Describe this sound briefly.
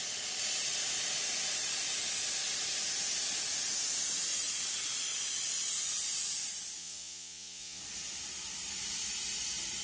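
Steam locomotive pulling away with its cylinder drain cocks open.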